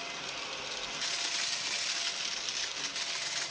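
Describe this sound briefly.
Shark upright vacuum cleaner running over carpet: a steady motor whine and rush of suction, with scattered crackles and clicks as grit and crumbs are sucked up.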